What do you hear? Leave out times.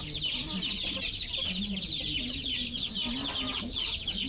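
A dense, steady high-pitched insect drone.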